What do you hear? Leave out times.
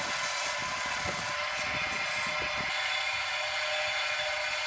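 Wet tile saw running with its blade cutting through a fossilized lightning whelk shell: a loud, steady high-pitched whine with grinding.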